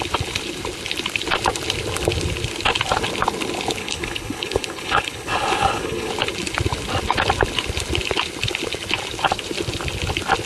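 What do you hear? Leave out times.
Underwater sound of a coral reef picked up by a waterproof camera.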